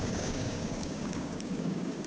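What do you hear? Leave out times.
Wind buffeting a body-worn action camera's microphone over the hiss of a snowboard sliding across packed snow.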